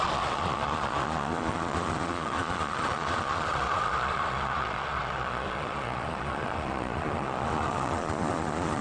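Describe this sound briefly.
Jet engines of a Boeing 737-300 (CFM56) running as the airliner rolls along the runway after landing.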